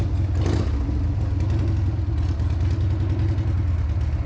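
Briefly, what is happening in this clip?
Harley-Davidson V-twin motorcycle engine running steadily at road speed, heard from on the bike, with a few sharp clicks over it.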